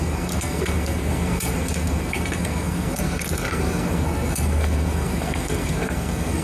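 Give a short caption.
Scattered metallic clicks and clinks of a socket wrench working the cylinder-head bolts of an air compressor pump.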